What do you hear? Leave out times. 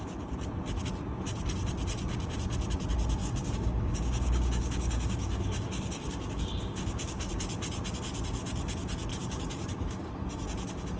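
Oil pastel rubbing on paper in quick back-and-forth colouring strokes, a steady scratchy sound with brief pauses now and then.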